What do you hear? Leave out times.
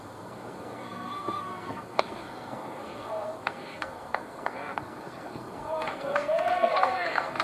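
Cricketers shouting to each other across the field while the batters run between the wickets.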